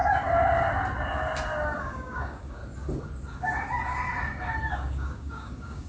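A rooster crowing twice: a long crow of nearly three seconds, then a shorter one about a second after it ends.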